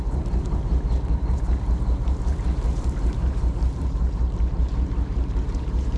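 Fishing boat's engine running steadily, a low, fast, even throb.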